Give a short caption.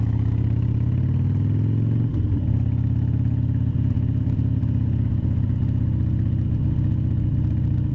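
Harley-Davidson Dyna Wide Glide's air-cooled Twin Cam 88 V-twin engine accelerating from low speed.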